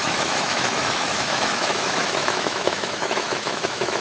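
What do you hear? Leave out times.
Heavy rain falling steadily, a dense and even patter of drops.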